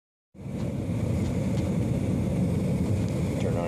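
Steady low rumble of a Jeep being driven on the road, heard from inside the cabin: engine and road noise, starting about half a second in.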